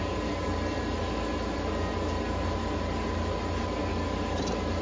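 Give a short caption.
Steady low hum and hiss of the nebulizer and oxygen equipment running for the cat's inhalation therapy, with a thin constant whine above it.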